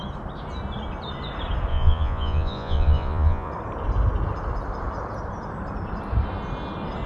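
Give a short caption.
Outdoor ambience of birds chirping and calling over a steady background hiss and a low, uneven rumble.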